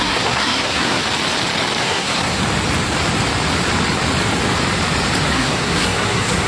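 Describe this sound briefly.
Rain falling steadily, an even hiss of drops on the surroundings.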